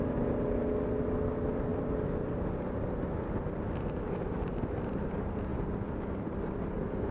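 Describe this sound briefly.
Honda Africa Twin's 998 cc parallel-twin engine running at road speed under steady wind and road noise.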